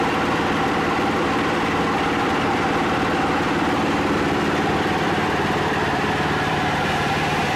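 22 HP diesel engine of a KL-230A pellet mill running steadily at full speed with the clutch engaged, driving the 9-inch die and rollers as they press pellets.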